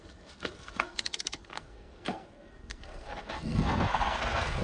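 Canyon Torque mountain bike clicking and knocking while rolling slowly, with a quick run of about eight evenly spaced ticks a little over half a second in. From about three and a half seconds in, loud wind rush on the helmet camera's microphone rises and stays as the bike gets moving.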